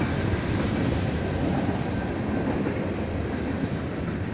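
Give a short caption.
Freight cars rolling past on the rails.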